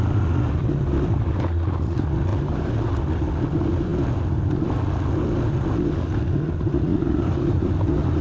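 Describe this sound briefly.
Honda CRF150F's single-cylinder four-stroke engine running as the bike is ridden along a gravel track, the revs rising and falling with the throttle.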